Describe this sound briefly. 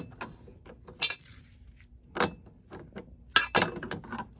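Steel wrenches clinking and clicking against the hex nuts of a door frame's threaded height-adjustment bolt, in scattered bursts as the nuts are loosened and turned.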